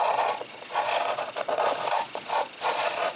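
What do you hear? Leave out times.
A score tool drawn along a metal ruler across patterned paper, scoring a diagonal fold line.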